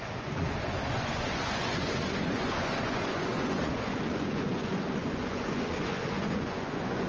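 Whitewater rapids rushing and churning around an inflatable raft, a steady rush of water with wind buffeting the microphone.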